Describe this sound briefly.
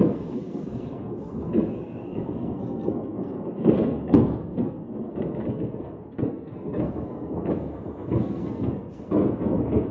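Fireworks going off in a dense barrage.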